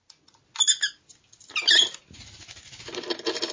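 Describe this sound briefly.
Peach-faced lovebird giving short, sharp, high chirps and squeaks, one at a time with pauses between, mixed with light taps and scratchy scrapes.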